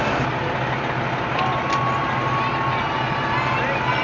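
Fire trucks idling at the curb: a steady low engine hum under outdoor street noise, with a faint steady higher tone joining about one and a half seconds in.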